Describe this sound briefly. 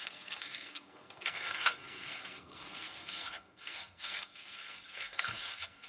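Irregular clicks, taps and short rubbing sounds of hands handling a plastic squeeze bottle and utensils at an electric takoyaki pan.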